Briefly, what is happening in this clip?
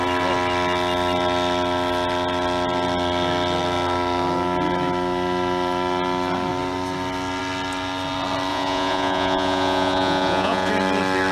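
Full-scale radio-controlled Demoiselle monoplane's motor and propeller flying overhead.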